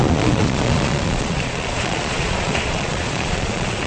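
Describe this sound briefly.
Storm wind and heavy rain, a steady rushing noise.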